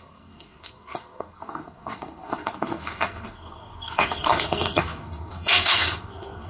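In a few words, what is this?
clicking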